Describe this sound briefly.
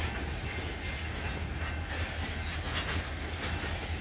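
Freight train tank cars rolling slowly over a grade crossing: a steady low rumble with irregular sharp clacks of wheels over the rail joints.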